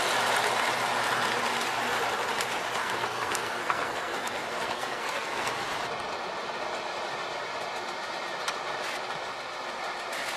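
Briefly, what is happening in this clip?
K-Line O-gauge Alco diesel toy train running on three-rail track, with a steady mechanical rattle of its wheels over the rails and faint repeated clicking.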